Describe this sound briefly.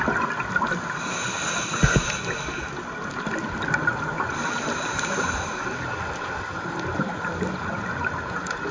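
Scuba diver breathing through a regulator underwater.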